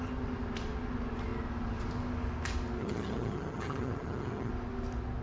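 Footsteps crunching grit and broken tile on a tiled floor, about a step a second, over a steady low rumble and hum.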